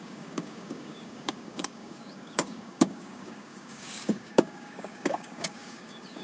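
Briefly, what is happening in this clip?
Plastic car door sill trim strip being pressed onto the sill by hand, its retaining clips snapping into place in a series of sharp clicks at irregular intervals.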